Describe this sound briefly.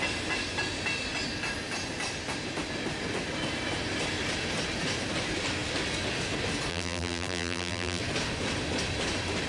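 Empty open-top hopper cars of a freight train rolling steadily past, their wheels clicking and clacking over the rail joints.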